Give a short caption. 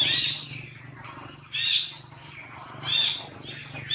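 Repeated high-pitched squawking animal calls.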